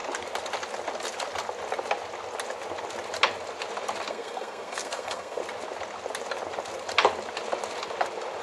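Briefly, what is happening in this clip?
Fireplace wood fire crackling faintly.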